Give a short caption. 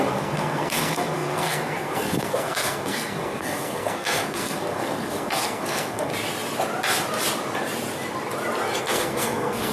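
A small hand tool scraping and rubbing against a textured plaster wall in short, irregular strokes with occasional clicks.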